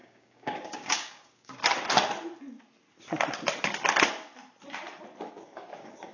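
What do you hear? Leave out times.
A dog biting and mouthing an empty 2-liter plastic soda bottle, the thin plastic crackling and crunching in about five bursts with short pauses between.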